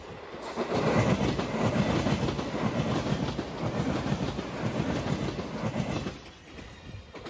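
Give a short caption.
JR Shikoku 8000 series electric limited express, in white Anpanman livery, passing close by with wheels running on the rails.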